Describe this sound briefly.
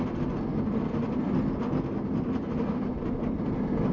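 A San Francisco cable car riding along its track, a steady rumble and rattle of the car with a continuous hum beneath.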